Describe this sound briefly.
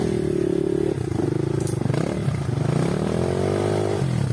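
Trail motorcycle engine running under throttle.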